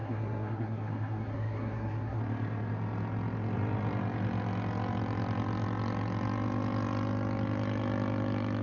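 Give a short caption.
Motor and propeller of a radio-controlled scale Fokker D.VIII model airplane in flight.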